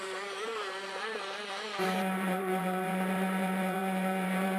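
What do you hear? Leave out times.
Model boat's small nitro glow engine running flat out.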